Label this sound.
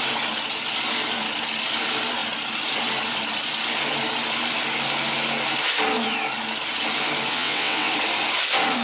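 dragster engine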